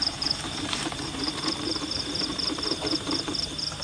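Night insects chirping: an even pulse of high chirps about four times a second over a steady high-pitched hum.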